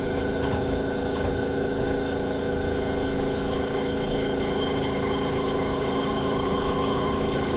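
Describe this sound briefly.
Steady hum of a Keihan 3000 series electric train's onboard equipment, heard inside the passenger car as it stands with doors closed before departure.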